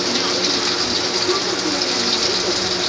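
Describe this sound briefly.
A steady hiss with a low hum under it throughout, and a few sharp plastic clicks and knocks from a toy vehicle being handled on a tile floor.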